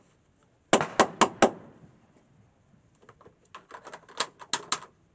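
Sharp metallic clicks and knocks from handling a CETME C308 rifle on a shooting rest: a run of four quick clicks about a quarter second apart early on, then another tight cluster of clicks later.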